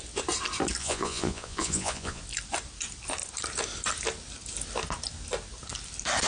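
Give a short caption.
Close-up chewing of spicy cold noodles with crisp bean sprouts and young radish: many small crunches and mouth clicks. A few louder bursts stand out.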